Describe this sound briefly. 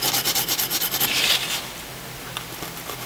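Hand nail file rasping back and forth across a gel-coated fingernail in quick short strokes, shaping the tip.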